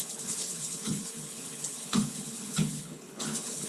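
Shower head spraying water onto the tiles in a steady rush, with a brief dip a little after three seconds in. The head runs freely, just cleared of the pipe-dope debris that was choking its pressure.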